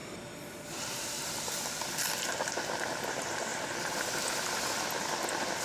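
Hot oil sizzling steadily in a pot as flour-coated chicken pieces are lowered into it for deep-frying. The sizzle starts suddenly about half a second in, with a few light clicks.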